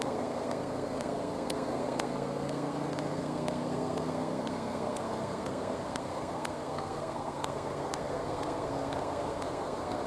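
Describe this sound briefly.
Motorcycle engine running steadily on the move, with wind noise on the microphone.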